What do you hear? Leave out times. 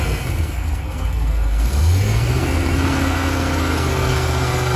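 Rover 3.5-litre V8, a standard rebuild, running on an engine dyno.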